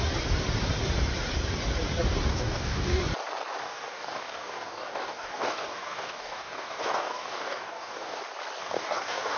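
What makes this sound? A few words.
footsteps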